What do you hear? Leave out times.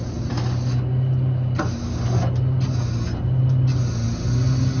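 Engine running steadily while the hydraulics raise and lower a Trail King lowboy's detachable gooseneck. Over it come several spells of loud hissing.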